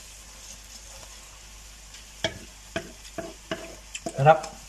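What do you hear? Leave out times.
Prawns and udon noodles frying in a nonstick pan with a faint, steady sizzle.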